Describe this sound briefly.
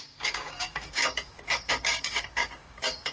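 Lump hammer striking a steel rod used as a drift through a bicycle head tube, a long series of irregular metal-on-metal blows that each ring briefly. The blows are knocking a press-fit headset cup out of the frame a little at a time.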